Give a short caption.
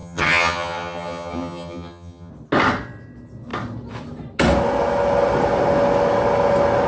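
Metal lathe turning a motorcycle wheel clamped in its chuck. There are a few sharp metallic knocks.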